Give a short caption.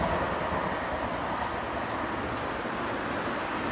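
A Class 37 diesel locomotive hauling two steam locomotives passes at speed.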